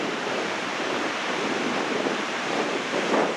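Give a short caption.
Steady rushing of a whitewater mountain river in the gorge below.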